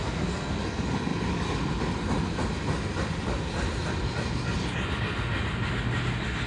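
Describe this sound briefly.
Freight train of boxcars and tank cars rolling past, its steel wheels rumbling steadily over the rails.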